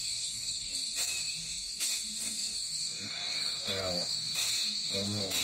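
Loud, steady, high-pitched chorus of rainforest insects, surging every second or so.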